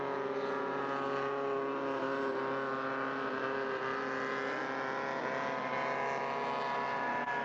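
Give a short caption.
Three-point hydroplane racing boats' engines screaming at full throttle, several at once. Their pitch rises and falls as the boats pass and corner.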